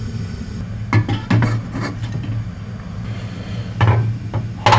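Lead blocks being put into a steel melting pot by a gloved hand: a handful of separate metallic knocks and clanks, the loudest near the end.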